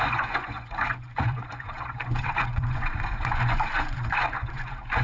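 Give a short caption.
Water splashing and slapping against the hull of a small Optimist sailing dinghy under way, with many short uneven splashes and knocks over a steady rumble of wind and water.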